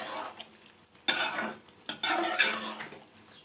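Spoon stirring a thick curry of potatoes, purslane and chana dal in a cooking pot: three long scraping strokes through the food, with a short knock near the end.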